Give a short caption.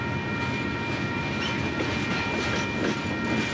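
Freight train cars, tank cars and covered hoppers, rolling past close by: a steady rumble of wheels on rail with irregular clicks over the rail joints and a steady high-pitched whine over it.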